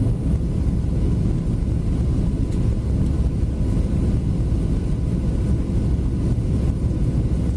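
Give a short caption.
Boeing 737-700 cabin noise in the climb: the CFM56 engines and rushing air make a steady low drone, with faint steady whining tones above it.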